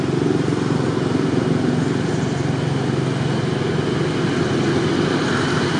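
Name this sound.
vehicle engine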